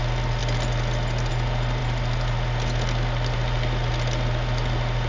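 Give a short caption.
Metal lathe running steadily while its tool cuts through a clamped stack of ultra-thin sheet laminates for washers, with a continuous fine crunching as the individual laminates break off layer by layer.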